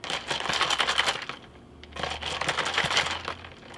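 Iced cold brew coffee being stirred in a cup, the ice and utensil clinking and rattling in two bursts of about a second each.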